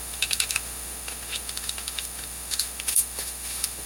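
Small, sparse metallic clicks and ticks of a screwdriver turning trigger guard screws into a Colt black-powder revolver's frame, with a sharper single click a little after two and a half seconds in.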